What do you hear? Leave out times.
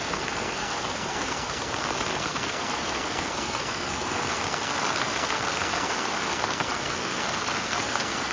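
Swollen, muddy river in flood rushing fast and turbulent down a concrete channel: a loud, steady roar of churning water, the sign of a river running high after heavy rain.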